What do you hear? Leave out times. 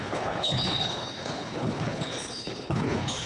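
Basketball bouncing on a hardwood gym floor at irregular intervals, mixed with short high-pitched sneaker squeaks as players move on the court.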